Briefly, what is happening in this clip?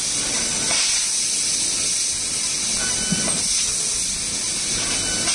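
Fiber laser tube cutting machine running, a steady loud hiss of assist gas jetting from the cutting head as it cuts steel tube.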